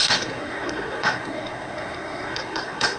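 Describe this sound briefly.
Irregular light clicks and taps of hands handling tools and the opened laptop.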